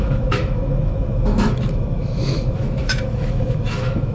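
Dishes and cutlery clinking: a handful of separate, irregularly spaced clinks over a steady hum.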